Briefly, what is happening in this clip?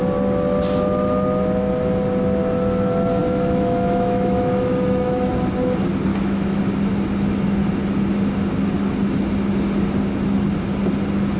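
AEG/MAN/Siemens DT1 U-Bahn train's three-phase AC traction drive: a steady hum.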